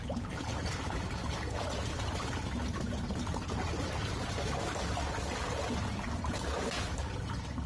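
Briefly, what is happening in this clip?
Geese bathing in a shallow cement tank: water splashing as they dip and preen, over a steady trickle of water running in from a pipe.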